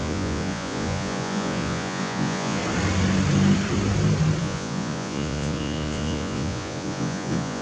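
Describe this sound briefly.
Road traffic noise, motor vehicles running and passing.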